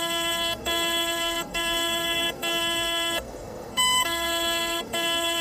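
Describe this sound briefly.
ETTI speed controller's programming tones, sounded through the RC boat's motor.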